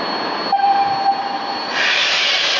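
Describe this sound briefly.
BR Standard Class 4 2-6-4T steam tank locomotive hissing steam.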